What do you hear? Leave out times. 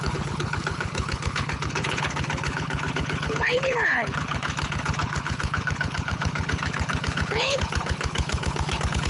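Two-wheel walking tractor's single-cylinder diesel engine chugging steadily under load while ploughing a wet paddy.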